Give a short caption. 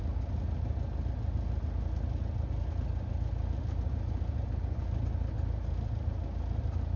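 Single-engine light aircraft's piston engine and propeller running steadily, heard from inside the cabin as the plane taxis on the ground.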